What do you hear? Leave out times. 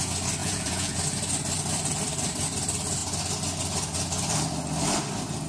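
1979 Chevrolet El Camino's 402 big-block V8 idling steadily.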